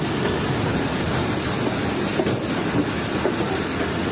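Passenger train's coaches running along the track past a platform: a steady noise of wheels on rails with a thin high wheel squeal held throughout.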